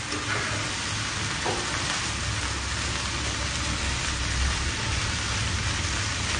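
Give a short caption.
Bottle gourd greens and stems sizzling steadily as they stir-fry in a non-stick frying pan, turned with a steel spatula.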